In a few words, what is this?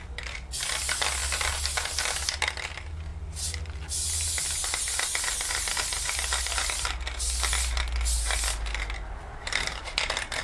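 spray can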